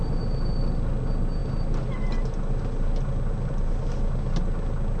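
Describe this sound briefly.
Delivery truck's engine idling, heard from inside the cab: a steady low hum.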